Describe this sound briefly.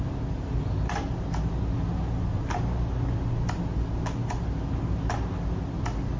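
Computer mouse clicking: about a dozen faint, sharp clicks at irregular intervals.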